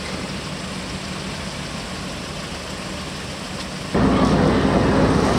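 Steady low hum of the ferry's engines, heard from the deck. About three and a half seconds in it cuts abruptly to a louder outdoor rushing noise with a car engine running close by.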